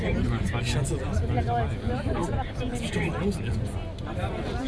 berlin, hallesches tor
weekend crowd waiting for the train at station hallesches tor, station ambience, car filled with people